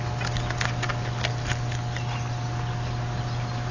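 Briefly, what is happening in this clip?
Scattered light clicks and taps of a white bass being swung aboard and handled on a boat deck, over a steady low hum.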